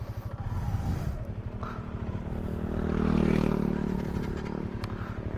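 Yamaha Sniper 150's single-cylinder engine, fitted with a Pitsbike racing ECU, running at idle and then picking up revs about a second in. It is loudest near the middle, then eases back to a steady run.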